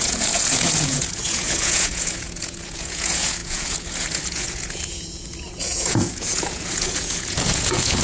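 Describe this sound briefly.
Clear plastic wrapping crinkling and rustling as it is handled and pulled off a new wooden hand drum.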